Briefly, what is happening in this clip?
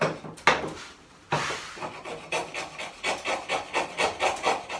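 A hand tool worked against wood while trimming a bridle joint.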